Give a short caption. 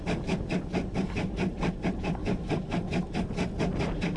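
GWR Grange class two-cylinder 4-6-0 steam locomotive No. 6880 Betton Grange heard from its footplate while working along the line: a steady, fast, even rhythm of beats that keeps going without a break.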